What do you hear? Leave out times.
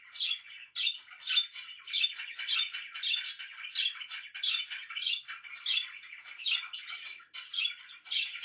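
Pet budgerigars chattering and chirping without a break, a fast stream of warbling notes.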